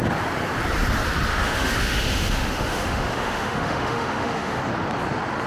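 Steady traffic on a wide multi-lane city highway, swelling louder around one to two seconds in.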